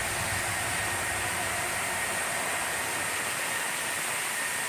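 A steady rushing hiss with a faint high whistle running through it.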